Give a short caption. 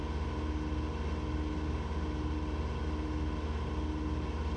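Engine running steadily at full throttle with no load.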